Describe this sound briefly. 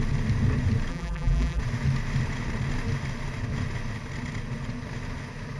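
Mini Cooper R55 Clubman driving hard up a winding road: steady engine and road noise.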